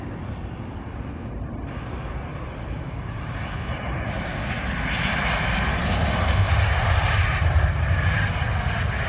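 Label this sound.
jet airliner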